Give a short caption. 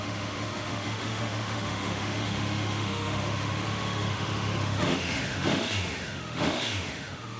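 2016 Triumph Street Triple 675R's 675cc inline three-cylinder engine idling steadily through an aftermarket Arrow exhaust with its baffle fitted.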